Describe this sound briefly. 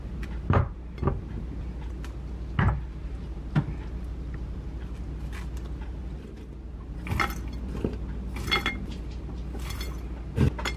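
Scattered knocks and clinks of kitchenware: a wooden spoon against a ceramic bowl as strawberries are cut into yogurt.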